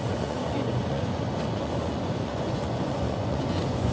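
Vehicle engine and tyres giving a steady, loud rumble as it drives over the gravel bank into a shallow river ford, heard from inside the cabin.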